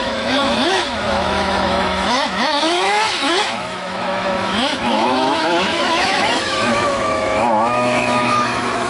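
Several radio-controlled cars' small two-stroke engines being driven hard, the pitch swooping up and down constantly as they rev and back off, with more than one engine heard at once.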